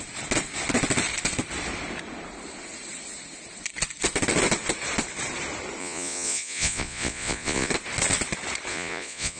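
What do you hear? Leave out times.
Aerial fireworks display.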